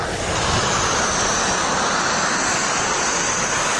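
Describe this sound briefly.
Steady rush of wind on an action camera's microphone as a skier descends at speed through deep powder, with skis hissing through the snow.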